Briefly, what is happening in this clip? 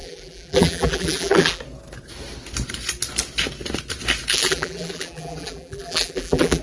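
Plastic card sleeve and clear rigid card holder being handled as a trading card is put away: on-and-off crinkling and rustling with small clicks.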